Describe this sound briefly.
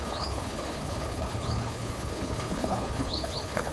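Small bird giving short, high, upward-sliding chirps.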